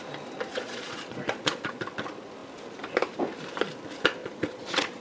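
A paper packet of chili seasoning being handled and shaken out over a pot of browned ground beef: scattered crinkles and light ticks, over a faint sizzle from the pot.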